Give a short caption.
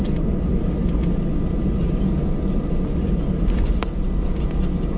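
Cabin noise of an Airbus A319-111 taxiing after landing: a steady low rumble from the engines at idle and the rolling aircraft, with a faint steady whine and a few light ticks.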